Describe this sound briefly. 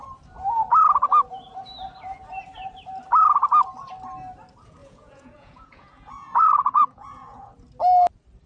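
Doves calling.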